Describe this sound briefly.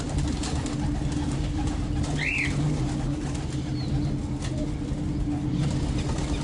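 Pigeons at a rooftop feeding setup.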